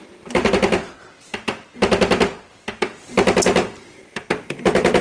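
Flashforge AD5X 3D printer's motors giving a rattling buzz in four short bursts, about a second and a half apart, as the machine starts its automatic self-check with a shipping screw still left in the back.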